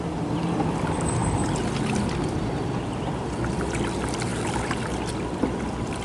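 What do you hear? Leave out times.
Otter tail canoe paddle strokes in calm water: faint dipping, trickling and dripping of the blade, over a steady low rumble.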